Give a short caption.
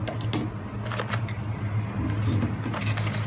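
Eggs being taken from a paper egg tray and set into a plastic egg container: a series of irregular sharp plastic taps and clicks over a steady low hum.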